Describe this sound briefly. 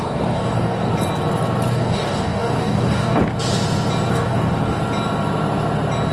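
Railroad crossing bell ringing steadily while an approaching diesel locomotive's engine rumble grows louder.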